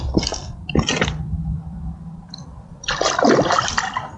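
Smallmouth bass being released back into the river: water splashing in a few short bursts, then a louder bout of splashing about three and a half seconds in.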